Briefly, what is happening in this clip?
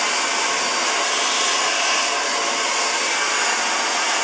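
Handheld hair dryer with a concentrator nozzle blowing onto hair.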